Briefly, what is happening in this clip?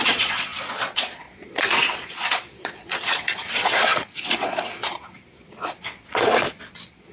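Clicks, knocks and rustles of pastel boxes being handled on a table: a metal tin with foam trays, cardboard and plastic pastel boxes and a foam-lined case being opened, shifted and set down, in short irregular bursts.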